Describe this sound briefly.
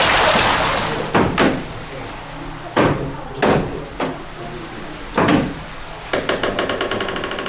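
Water pouring and splashing off the paddles of the ship mill's turning wooden water wheel, a steady rain-like rush.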